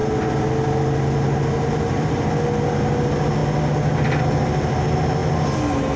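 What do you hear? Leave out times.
Interior of an articulated MAN Lion's City CNG bus pulling away and accelerating: its MAN E2876 gas engine and ZF Ecolife automatic gearbox whine up in pitch and drop at each of several gearshifts.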